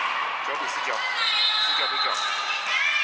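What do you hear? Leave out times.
Women's volleyball rally in a gymnasium: players and spectators shouting and calling in high voices through the play, with short sharp hits of the ball on hands and floor.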